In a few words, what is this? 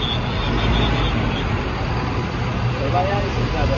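armoured vehicle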